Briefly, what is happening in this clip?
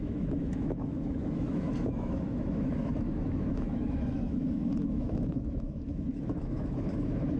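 Wind rushing over a racing bicycle's action-camera microphone at race speed: a loud, steady low rumble.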